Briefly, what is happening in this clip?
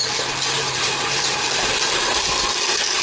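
A gas-fired live-steam Mamod 0-4-2 garden-railway locomotive running, a rapid mechanical clicking and rattling with steam hiss.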